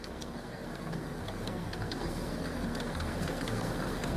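Background room noise: a low rumble with scattered light clicks, slowly growing louder.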